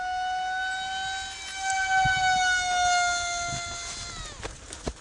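Zagi RC flying wing's motor and propeller whining at a steady high pitch overhead, swelling in the middle, then dropping sharply in pitch and dying away near the end.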